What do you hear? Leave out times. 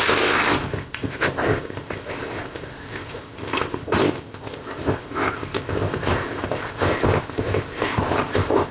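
Cardboard shipping box being opened by hand.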